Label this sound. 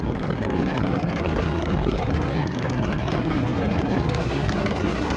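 motorcycle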